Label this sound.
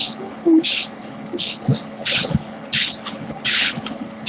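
drawing on paper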